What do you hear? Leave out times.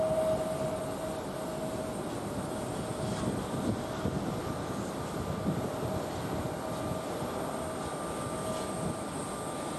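Airbus A350's Rolls-Royce Trent XWB turbofans through approach, touchdown and landing rollout: a steady jet noise with a whining tone held at one pitch.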